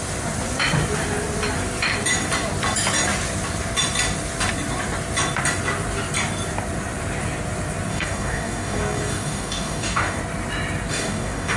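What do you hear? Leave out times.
Metal utensils clinking and scraping at a teppanyaki griddle, in irregular sharp strikes over a steady hiss.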